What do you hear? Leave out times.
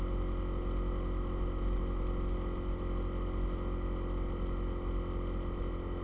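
Motorcycle engine running at a steady cruise under heavy wind rumble on the microphone.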